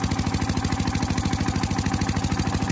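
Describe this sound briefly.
Generator engine running with a fast, even chugging pulse.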